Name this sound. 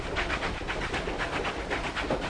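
steam train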